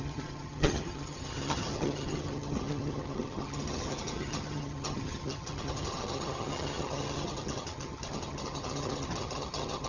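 Passenger train running along the track, heard from aboard one of its coaches: a steady rumble of wheels on rails with scattered sharp clicks and knocks from the wheels.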